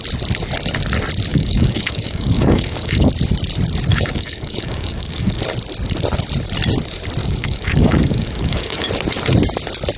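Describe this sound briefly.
Fly reel's click-and-pawl drag ticking rapidly and without a break, over the rush of the river, with a few dull handling bumps.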